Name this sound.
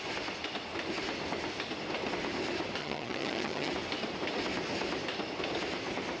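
freight train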